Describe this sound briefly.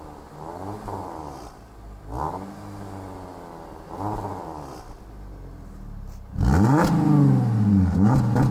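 Mercedes-Benz E350's 3.5-litre naturally aspirated V6 revved in short blips through its stock mufflers fitted with two vacuum exhaust valves.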